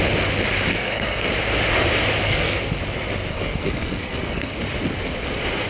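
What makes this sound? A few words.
wind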